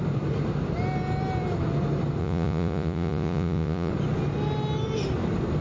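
Cabin noise inside a four-engined jet airliner on its landing descent: a steady low drone from the engines with the rush of air past the fuselage.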